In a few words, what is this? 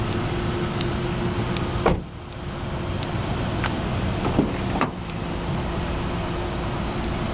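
car door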